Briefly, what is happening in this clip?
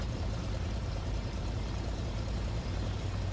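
Cessna 337 Turbo Skymaster's push-pull pair of turbocharged piston engines running steadily at taxi power, heard inside the cockpit as a low drone.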